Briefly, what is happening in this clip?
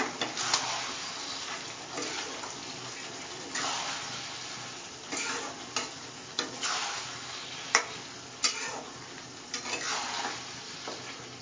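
Metal spoon stirring a thick mutton and potato curry in a kadai on the gas flame, scraping round the pan in irregular strokes.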